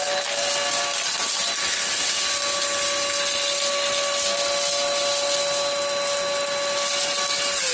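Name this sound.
vacuum cleaner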